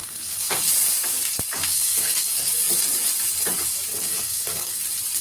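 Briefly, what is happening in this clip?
Chopped onions and green chillies sizzling in hot oil with cumin seeds in a frying pan, the sizzle jumping up sharply as they go in. A steady hiss runs throughout, broken by occasional short clicks and scrapes of a spatula stirring them.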